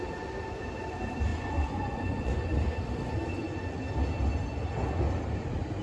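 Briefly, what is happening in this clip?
A Series 3000 resistance-controlled electric train (Semboku/Nankai) running along a station platform: a continuous rumble of wheels and running gear.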